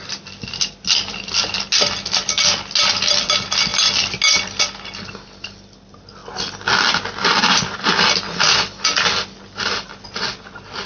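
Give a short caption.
Metal spoon clinking and scraping against a bowl of chocolate cereal balls in milk, mixed with the crunch of the cereal being chewed. The clinks come in three spells of rapid strokes with quieter pauses between.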